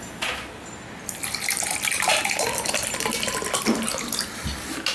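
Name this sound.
water pouring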